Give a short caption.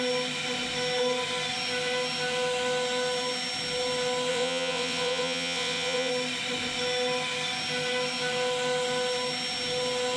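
CNC router spindle running steadily as its small carving bit mills a relief pattern into a wooden panel: a constant high whine with a cutting hiss over it.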